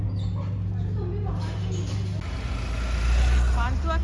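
A steady low hum with faint voices, then an abrupt change about two and a half seconds in to street traffic noise with a deep rumble, loudest near the end.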